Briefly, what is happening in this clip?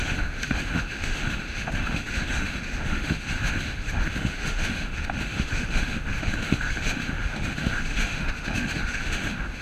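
Rumbling wind and handling noise on a camera carried by someone walking, with a steady hiss over it.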